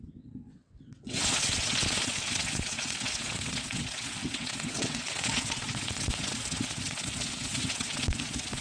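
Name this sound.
frying onions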